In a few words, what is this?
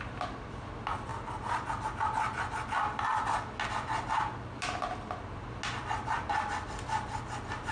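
palette knife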